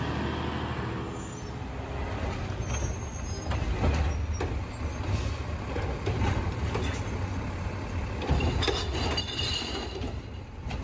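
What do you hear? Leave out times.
Mack LEU front-loader garbage truck with a Heil Half/Pack body and Curotto Can at work: the engine runs and rises in revs several times, with repeated metal knocks and clanks from the truck's cart-handling mechanism.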